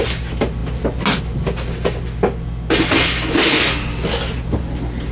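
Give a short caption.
Handling noises: a few light knocks and clicks.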